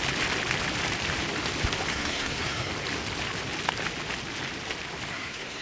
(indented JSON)
{
  "title": "göhren, strandpromenade: brunnen - the city, the country & me: fountain",
  "date": "2010-10-02 15:40:00",
  "description": "the city, the country & me: october 2, 2010",
  "latitude": "54.35",
  "longitude": "13.74",
  "altitude": "4",
  "timezone": "Europe/Berlin"
}